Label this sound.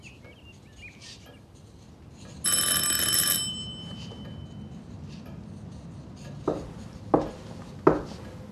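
doorbell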